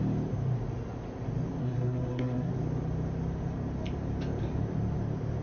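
Low, steady background rumble and hum, with a few faint clicks in the middle, in a pause between recited verses.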